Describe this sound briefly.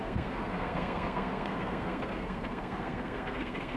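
Steam-hauled train running along the line, a steady rumble and hiss of the locomotive and its carriages.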